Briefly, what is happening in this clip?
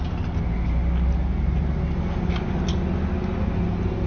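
Gas pump dispensing gasoline through a nozzle into a car's fuel tank: a steady low hum and rush of flowing fuel, with a few light clicks.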